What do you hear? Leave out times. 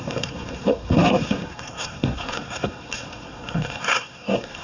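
Paper pattern and cloth rustling and crinkling softly as a pinned paper collar pattern is unpinned and lifted off the fabric pieces, with scattered light taps on the table.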